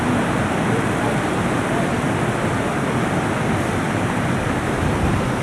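Shallow river water flowing over pebbles and stones: a steady, even rushing.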